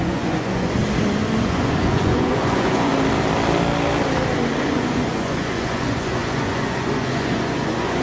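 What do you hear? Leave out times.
Steady motor-vehicle noise, a continuous even drone with shifting engine pitch.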